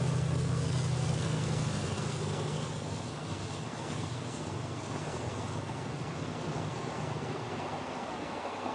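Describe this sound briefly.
Diesel-electric GEK-class locomotives, one of them a broken-down unit being hauled, pass at the head of a passenger train.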